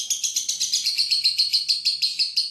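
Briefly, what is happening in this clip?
Lovebird singing a long, unbroken ngekek chatter, high-pitched and rapid.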